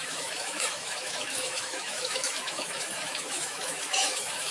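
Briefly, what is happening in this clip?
Onions and vegetables sizzling in hot ghee in an aluminium pressure cooker, with a spatula scraping and clicking against the pot as they are stirred.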